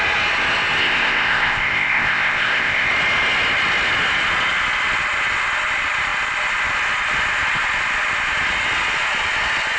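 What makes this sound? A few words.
angle grinder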